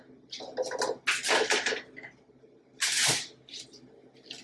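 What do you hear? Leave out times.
A spoon scooping cooked sweet peas out of their cooking liquid in a saucepan: irregular wet scrapes, drips and splashes.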